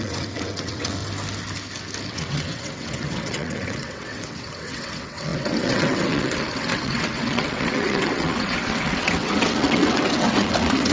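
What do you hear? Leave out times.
N-scale Minitrix E 144 model electric locomotive hauling a freight train: the small motor whirs and the wagon wheels rattle on the track under a steady low hum.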